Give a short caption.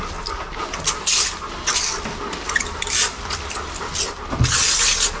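Bernese mountain dog panting in a grooming tub while shampoo is squirted from squeeze bottles and scrubbed into its soaked coat: irregular short hissing squirts, with a few dull knocks.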